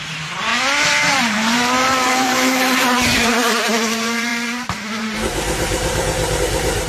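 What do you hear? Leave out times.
A rally car's engine at full speed on a gravel stage, its note rising and falling as it comes closer and passes, loudest as it goes by. After a sudden cut, a stationary rally car's engine runs with a fast, even pulsing.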